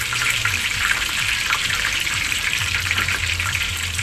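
Pork belly deep-frying in a wok of hot oil: a steady sizzle full of small, quick crackles and pops. This is the second frying that crisps the skin of the boiled, cooled lechon kawali.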